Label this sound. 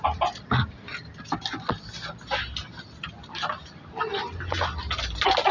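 chicken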